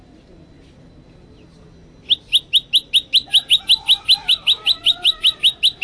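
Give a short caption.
Common tailorbird calling.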